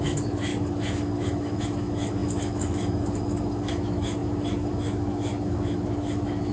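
Typing on a System76 Oryx Pro laptop keyboard: quick, irregular keystroke clicks over a steady low hum.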